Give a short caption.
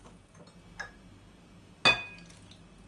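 Wire whisk clinking against a glass mixing bowl as pancake batter is mixed.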